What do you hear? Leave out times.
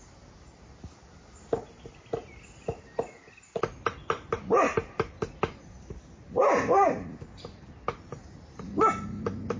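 Raw beef being minced with a heavy forged cleaver on a thick wooden board.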